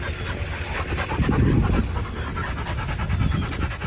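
Dogs panting quickly and evenly at close range, Labrador retrievers with a Great Pyrenees, with a brief low thump about one and a half seconds in.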